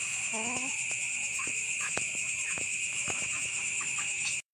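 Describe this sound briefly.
Night insects trilling steadily in a continuous high-pitched chorus.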